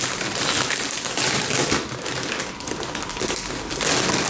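Plastic crisp packet crinkling as it is pulled open and handled, in several crackly bursts.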